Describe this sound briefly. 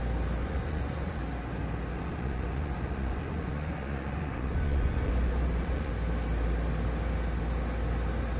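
Hyundai R170W-7A wheeled excavator's diesel engine running steadily with a low rumble while the hydraulics work the boom and swing the upper structure.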